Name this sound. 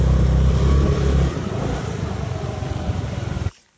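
scooter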